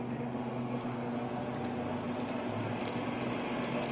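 Home-built 2x72 belt grinder's electric motor and belt spinning up slowly after a hand-cranked start, with a steady hum that grows gradually louder as it comes up to speed.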